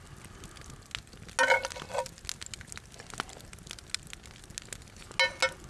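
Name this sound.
frying pan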